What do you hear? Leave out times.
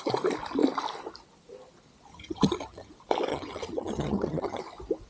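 Hooked fish splashing at the water's surface in irregular bursts as it is played on a spinning rod close to the bank.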